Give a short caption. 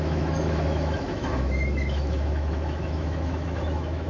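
Bulldozer's diesel engine running steadily under load, a deep continuous drone.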